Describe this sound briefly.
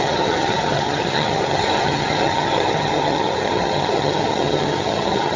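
Handheld gas torch burning with a steady rushing hiss as its flame heats a spoon of bismuth chips.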